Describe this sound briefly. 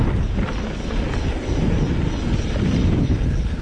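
Mountain bike descending a dirt trail: wind buffeting the camera microphone.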